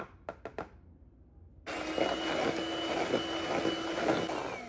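Electric hand mixer switched on about two seconds in, running steadily with a high whine as its beaters whisk pancake batter in a plastic bowl, then winding down in pitch near the end. Before it, a few light clicks.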